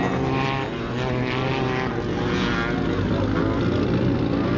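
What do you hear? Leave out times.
Off-road racing buggy engines running hard on a dirt short-course track, revving up and down through the corners.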